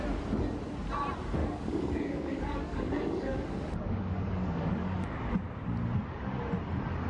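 Fountains of Bellagio jets rushing in a steady spray, with wind on the microphone and onlookers' voices. About halfway through it cuts to the chatter of a crowd on a busy walkway.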